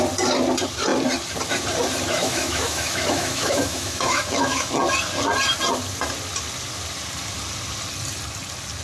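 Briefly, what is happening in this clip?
Tadka masala frying in desi ghee in a nonstick wok, sizzling steadily, with three spells of a flat spatula stirring and scraping across the pan.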